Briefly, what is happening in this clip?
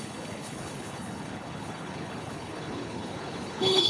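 Steady background traffic noise.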